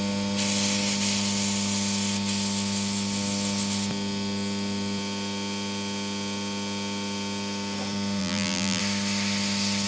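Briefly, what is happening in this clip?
Hot air gun running: a steady mains-type hum with the hiss of blowing air, heating heat-shrink tubing over freshly soldered fan wires.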